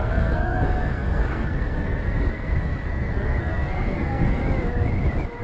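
Motorcycle engine running under way, its pitch rising slowly as the bike speeds up and dropping back near the end, over steady wind rumble on the microphone.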